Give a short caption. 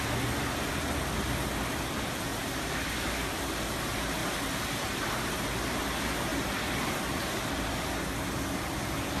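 Peco car wash tunnel brushes spinning: the wrap-around side brushes and top brush turn steadily, giving an even rush of noise over a low, steady motor hum.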